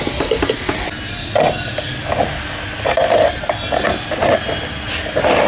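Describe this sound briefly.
Plastic fan parts being handled and fitted together: scattered clicks and knocks, with a stretch of scraping and rubbing as the rear motor housing is slid over the motor shaft.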